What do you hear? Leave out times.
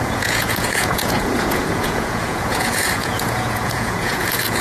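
Knife blade carving a square notch into a seep willow fireboard: faint, scattered short cuts and scrapes of steel in the wood.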